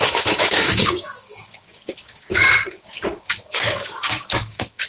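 Gulaman jelly cubes sliding out of a container into a stainless steel bowl, a quick wet rush of patters over the first second. Then a metal spoon knocks and scrapes against the bowl in a string of sharp clicks.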